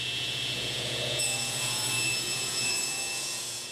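Table saw blade spinning at full speed with a steady high whine, and from about a second and a half in the blade crosscutting a small hardwood board held in a crosscut sled. The sound fades out near the end.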